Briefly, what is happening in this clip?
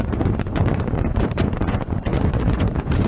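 Wind rushing over the camera microphone of a BMW R1200GS motorcycle under way, with constant buffeting thumps.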